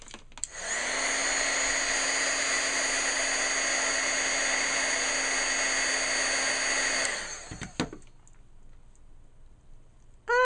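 Craft embossing heat gun switched on about a second in. Its fan runs steadily with a hum that rises as it spins up, then it is switched off about seven seconds in and winds down. A sharp click follows.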